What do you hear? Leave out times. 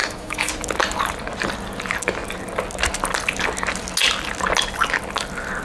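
Close-miked eating of Popeyes fried chicken: fingers tearing the crispy battered meat apart, crunchy bites and chewing in a run of irregular crackles and clicks.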